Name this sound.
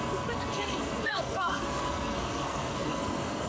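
jet engine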